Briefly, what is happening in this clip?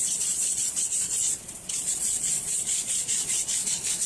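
Hand wire brush scrubbing a freshly MIG-welded stainless steel V-band flange and elbow, cleaning up the weld.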